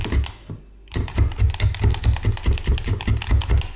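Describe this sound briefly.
A felting needle stabbing repeatedly into wool on a bristle brush felting mat.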